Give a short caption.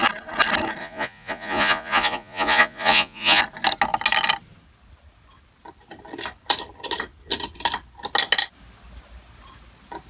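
Wooden ladder-flipping toy.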